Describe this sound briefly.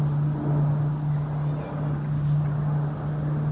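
Steady low mechanical hum of a running motor or engine.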